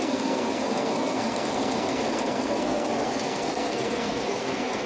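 MTH O-gauge model subway train running on three-rail tubular track, a steady noise of metal wheels on the rails and its electric motors.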